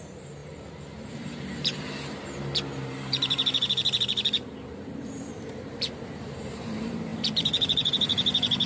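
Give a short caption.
White-breasted babbler singing.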